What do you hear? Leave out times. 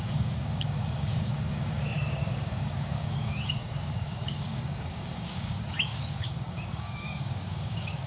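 Outdoor ambience.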